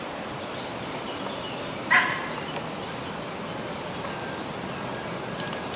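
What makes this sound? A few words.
birds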